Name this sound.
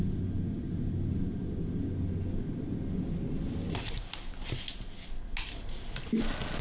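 rumble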